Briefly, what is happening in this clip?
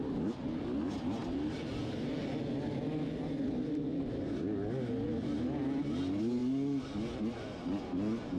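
Dirt bike engine revving up and down in quick throttle blips.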